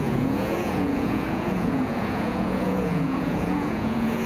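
A field of winged sprintcars racing on a dirt oval: several V8 engines at high revs together, loud and continuous, their overlapping pitches rising and falling as the cars go on and off the throttle.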